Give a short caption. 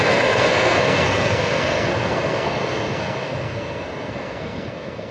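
Four-engined Airbus A340 airliner's CFM56 jet engines, loud as the plane rolls past along the runway just after landing.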